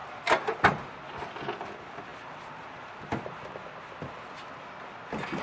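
A heavy steel chalk-making machine section knocking against a plywood crate as it is gripped and lifted out. Two sharp knocks about half a second apart near the start, a lighter one midway, and a short clatter near the end.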